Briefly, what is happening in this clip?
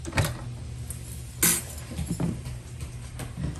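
Scattered light clinks and knocks of kitchen handling as a folded mughlai paratha is laid into an oiled frying pan on an electric hob.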